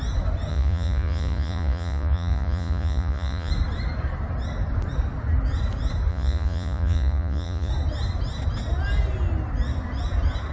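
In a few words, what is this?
birds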